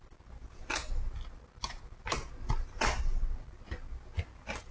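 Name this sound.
trading cards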